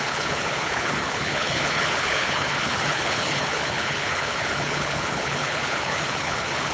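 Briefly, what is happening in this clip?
Steady rain falling, a continuous even hiss of drops on wet pavement, grass and building, with a faint low hum underneath.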